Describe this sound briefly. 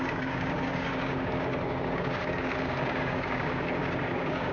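Drum concrete mixer running: a steady mechanical rumble with a held hum.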